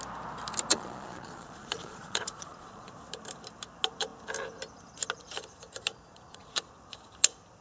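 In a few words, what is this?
rifle magazine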